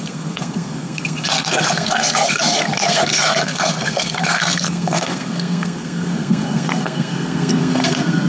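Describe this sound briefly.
Wooden chopsticks dipping into a clay pot of water and lifting grubs out.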